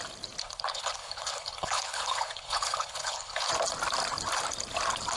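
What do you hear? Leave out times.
Kayak paddle strokes splashing, with water trickling and lapping close to the microphone, sped up threefold so the splashes come quick and irregular.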